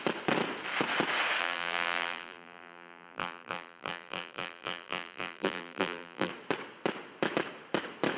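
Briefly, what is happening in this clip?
Emperor Fireworks Maximum Impact 180-shot compound cake firing.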